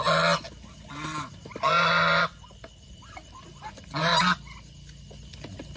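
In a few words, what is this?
goose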